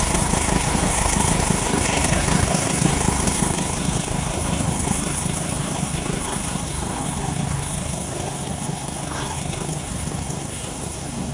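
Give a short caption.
Riding lawn mower engine running steadily as the mower is driven across the yard.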